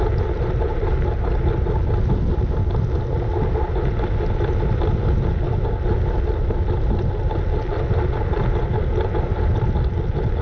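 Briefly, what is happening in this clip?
Riding noise from a scooter: a steady low rumble of wind and road noise on the action camera's microphone, with a steady hum over it.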